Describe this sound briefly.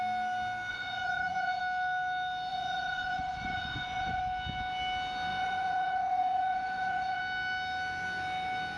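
Outdoor tornado warning siren sounding a test, a loud steady wail held at one pitch with a stack of overtones.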